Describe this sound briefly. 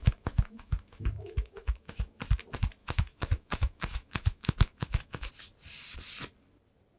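Fast, close-miked ASMR tapping and rubbing by gloved hands on and around a microphone.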